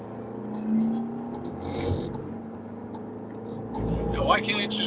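Steady drone of a car's engine and tyres heard from inside the cabin while driving, with a low rumble swelling shortly before a voice comes in near the end.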